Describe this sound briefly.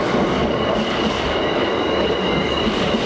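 Amtrak passenger train's stainless-steel Amfleet cars rolling past in an underground station, departing.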